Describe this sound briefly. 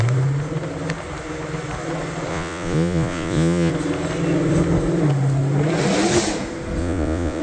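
Ford Mustang Shelby GT500's supercharged 5.2-litre V8 running while the car is driven, with road and tyre noise in the cabin.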